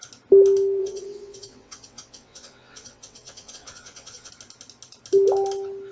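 Rapid, even clicking of a computer mouse button, several clicks a second, as the letter-spacing arrow is clicked over and over. Twice, about half a second in and again near the end, a short low chime rings out and fades over about a second: a Facebook Messenger notification sound.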